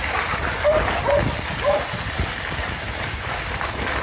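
Three short animal calls about half a second apart, over a steady low rumble.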